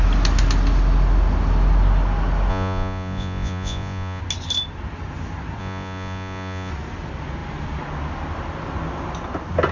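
Small pieces of tool steel clinking against a stainless steel tube and a steel block as they are loaded into the tube. There are scattered light metallic clicks, a brief cluster with a short high ring about four and a half seconds in, and a few more taps near the end.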